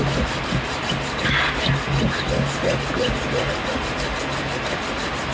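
Jeweler's saw cutting a notch into an Abloy High Profile key blank held in a jig: faint rasping saw strokes, one a little louder about a second in.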